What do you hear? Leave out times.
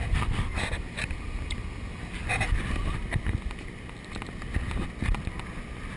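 Handling noise from a moving action camera: irregular knocks and rubbing on the camera body over a low, rumbling wind-like noise.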